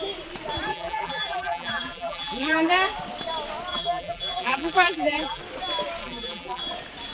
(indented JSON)
{
  "title": "Kamaloea, Suriname - maisakriki - women walking to their fields",
  "date": "2000-05-08 08:06:00",
  "description": "maisakriki - women walking to their fields. They are educated in better ways to grow crops and save the forest (instead of slash and burn)",
  "latitude": "4.21",
  "longitude": "-55.44",
  "altitude": "87",
  "timezone": "America/Paramaribo"
}